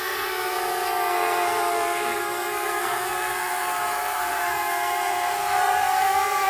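FPV drone carrying a Mavic 3 on top, its motors and propellers whining steadily in flight, the pitch drifting slowly and rising a little near the end.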